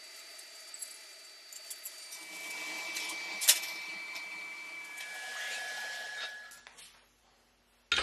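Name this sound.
welding and scraping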